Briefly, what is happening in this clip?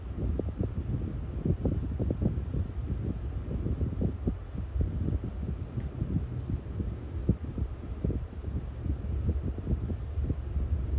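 Tugboat's diesel engines running, a low steady rumble with an irregular flutter, heard inside the wheelhouse.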